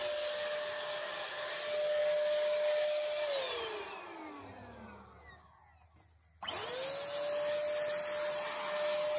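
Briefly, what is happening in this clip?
Handheld electric paint spray gun spraying sunflower oil onto a mower as a protective film for winter. A few light clicks come first.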